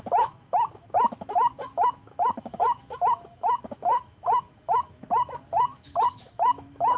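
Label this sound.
waterhen call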